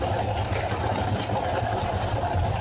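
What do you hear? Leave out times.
Fishing boat's engine running steadily.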